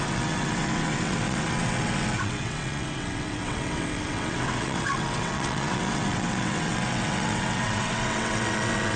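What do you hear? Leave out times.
Porsche GT4's flat-six engine under full-throttle acceleration, heard from inside the race car's cabin.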